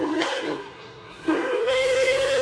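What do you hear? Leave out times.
Steam whistle of 1920 Baldwin 0-6-0 locomotive No. 3 sounding a chord of several notes in a series of blasts.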